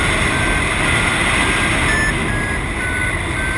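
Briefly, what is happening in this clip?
Steady wind rush on the microphone in paraglider flight, with a flight variometer's short beeps stepping up and down in pitch: the climb tone, sounding while the glider rises in ridge lift.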